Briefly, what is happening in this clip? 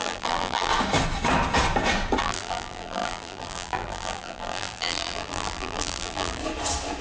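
Hand tools shaving wood in quick repeated scraping strokes, a hand plane taking long shavings off a board, with brief pauses between runs of strokes.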